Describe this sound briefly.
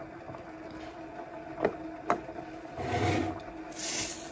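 A few light knocks and handling sounds.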